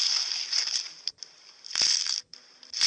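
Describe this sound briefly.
Slime squeezed by hand through a porous foam sponge, crackling and squelching in about five separate squeezes, the first the longest.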